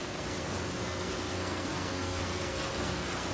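Boat motor running at a steady pace with a constant hum, over an even hiss of wind and water noise.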